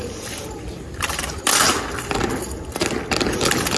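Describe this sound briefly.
A drill team's rifles clacking and slapping as cadets handle them in unison.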